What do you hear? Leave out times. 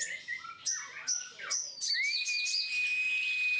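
Fledgling white-rumped shama (murai batu), about six weeks old, singing: quick varied chirps, trills and gliding notes.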